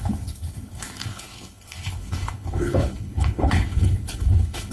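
A wooden spoon stirring and beating thick geat porridge in a metal pot, giving irregular dull thuds and scrapes. These grow more frequent from about halfway through.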